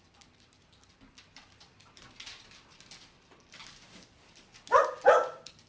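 Dogs play-fighting on a wooden floor, with claws clicking and scuffling throughout; near the end a dog barks twice in quick succession, the loudest sound.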